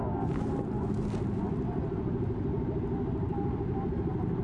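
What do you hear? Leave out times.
Many motorcycle engines idling together in a steady low rumble, with voices faintly in the background.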